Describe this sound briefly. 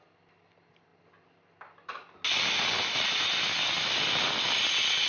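A couple of small metal clicks as the whistle weight goes onto an aluminium pressure cooker's vent.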